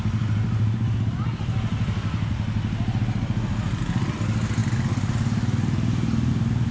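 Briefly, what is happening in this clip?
Busy street ambience: motorbike traffic running by, with a steady low hum underneath and people talking in the background.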